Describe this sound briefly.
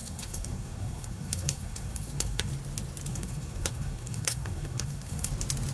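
Wood fire crackling with many fine pops over a low steady rumble.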